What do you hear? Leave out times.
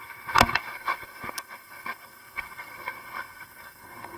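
Kugoo G Booster electric scooter riding over a paved path.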